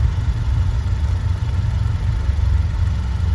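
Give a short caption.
Steady low engine rumble.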